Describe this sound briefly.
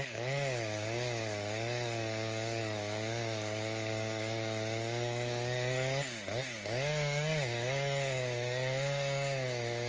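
Large professional two-stroke chainsaw held at high revs, cutting through trembesi wood. The engine note stays steady, and a few times the revs dip briefly and pick up again.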